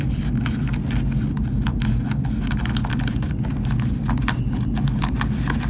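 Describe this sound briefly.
Black plastic mystery bag handled and cut open with scissors: irregular clicks and crinkling.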